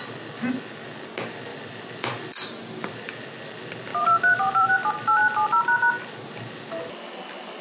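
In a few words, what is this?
phone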